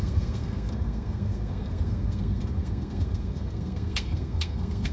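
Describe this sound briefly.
Airbus A320 cabin noise through landing: a steady rush of airflow and engines.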